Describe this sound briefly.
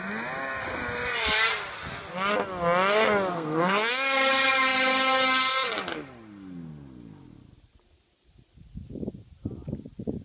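Snowmobile engine revving hard and repeatedly, its pitch swooping up and down with each burst of throttle.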